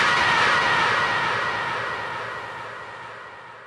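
The closing tail of a house dance remix: the kick drum has stopped and a noisy, swirling wash of sound with sweeping tones is left ringing out, fading away steadily over about four seconds.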